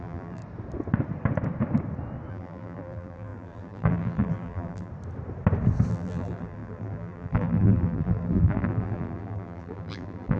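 Aerial firework shells bursting, a series of sharp bangs spaced a second or more apart, each followed by a low rolling rumble.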